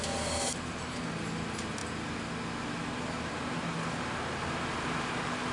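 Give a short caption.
Car engine running as a vintage black sedan drives up, over a low steady drone.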